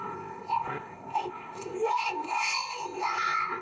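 A toddler's high-pitched voice: a few short soft sounds, then two long, wavering, drawn-out calls in the second half.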